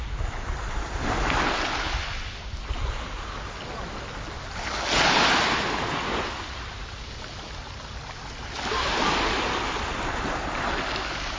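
Small sea waves washing in, three swells of surf noise a few seconds apart, over a low rumble of wind on the microphone.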